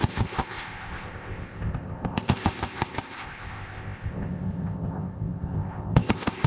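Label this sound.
cannon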